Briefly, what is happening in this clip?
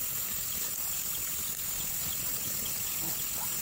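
Steady high-pitched insect chorus with scattered faint clicks.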